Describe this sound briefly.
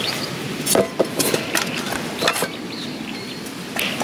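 Camping cookware, a metal pot and frying pan, being set down on a light homemade table: a few scattered knocks and clinks.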